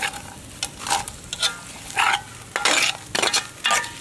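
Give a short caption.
A metal ladle scrapes and knocks against a metal cooking pot in uneven strokes, stirring red pepper paste that sizzles as it fries.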